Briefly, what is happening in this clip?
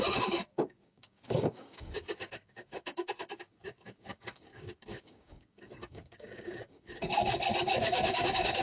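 A 5 mm brass rod clamped in a vise being worked by hand with a file and a hacksaw. Several long stretches of fast, even rasping strokes alternate with runs of short, separate strokes.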